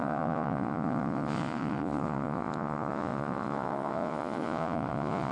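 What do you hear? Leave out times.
Ice hockey game sound in an indoor rink: a steady rumble of the arena.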